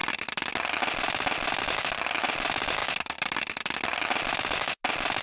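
Sonified spacecraft data of tiny dust particles striking NASA's Stardust probe during its Comet Tempel 1 flyby: a dense, rapid crackle of sharp clicks, with a momentary break about four and a half seconds in.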